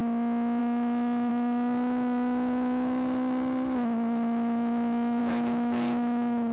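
BAC Mono R's 2.5-litre Ford Duratec four-cylinder engine pulling at high revs in a high gear, its pitch slowly climbing, then dropping in one step at an upshift about three and a half seconds in. The pitch sinks slightly near the end.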